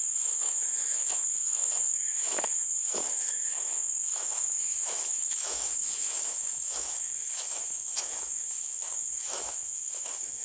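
A steady, high-pitched chorus of insects, with soft footsteps through grass now and then.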